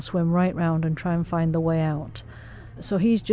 Field interview on the banks of the River Tweed with net fisher Joanne Purvis of Paxton netting station. Jo describes the sights and sounds of traditional net fishing, against a background of river activity.